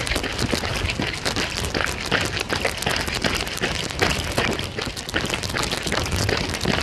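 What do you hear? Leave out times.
Plastic bag wrapped around the recording phone crinkling and rustling against its microphone as it jostles with the walker's movement: a dense, irregular run of crackles.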